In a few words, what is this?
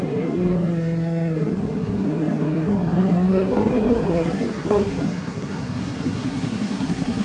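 motorcycle engine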